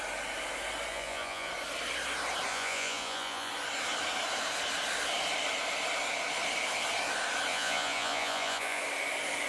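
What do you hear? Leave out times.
Handheld electric hair dryer blowing a steady rush of air over a puppy's coat.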